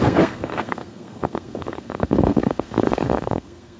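Rustling and rubbing right at the phone's microphone, in irregular crackling bursts, heaviest at the start and again in the second half before it drops away near the end.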